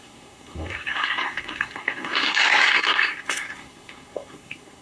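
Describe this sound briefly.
Close-up eating sounds: faint crunchy chewing of toasted garlic bread with small scattered crunches.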